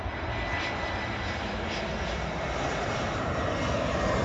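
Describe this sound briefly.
Jet airliner on a low landing approach, its engine roar growing steadily louder as it comes in.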